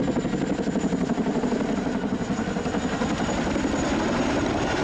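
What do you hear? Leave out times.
CH-146 Griffon (Bell 412) rescue helicopter running on the ground with its main rotor turning.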